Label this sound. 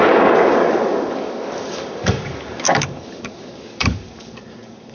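gunshot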